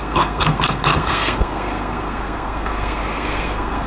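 Several light metallic clicks from the brass depth-adjustment knob of a Veritas router plane being turned by hand, all within about the first second and a half.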